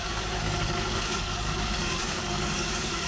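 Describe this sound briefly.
Knocks and clatter of tools and parts being handled.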